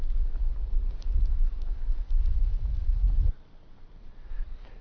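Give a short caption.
Wind buffeting the body-worn camera's microphone.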